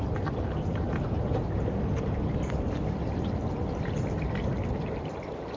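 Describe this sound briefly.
White-tailed buck chewing apples close by: a steady wet chewing with many small crunches and clicks. Faint short high chirps sound now and then in the background.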